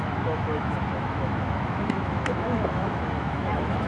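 Distant players' voices calling on an outdoor field over a steady low background rumble, with two sharp clicks about two seconds in.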